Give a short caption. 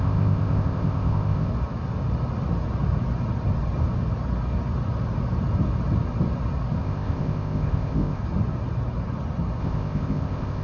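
Running noise heard inside a moving 700 series Shinkansen car: a steady low rumble of wheels and train that stays even throughout.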